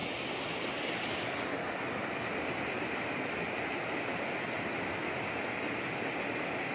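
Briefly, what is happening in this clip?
Small waterfall pouring between boulders into a rock pool.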